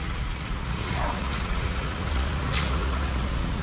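Engine of a white light box truck running close by, a steady low rumble, with street traffic around it and a short hiss a little before three seconds in.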